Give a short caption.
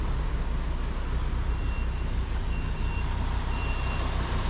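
Bus engines running with a steady low rumble amid wet-street traffic noise, with a few short air-brake hisses.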